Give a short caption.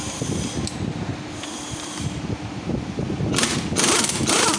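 Impact wrench run in several short bursts, undoing the clutch nut and pressure-plate bolts of a Hero Glamour BS4 motorcycle engine.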